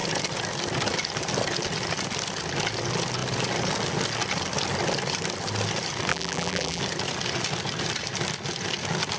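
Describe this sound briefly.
Child's bicycle rolling steadily over rough pavement: a continuous rushing, rattling noise from the small tyre on the road surface and the shaking bike.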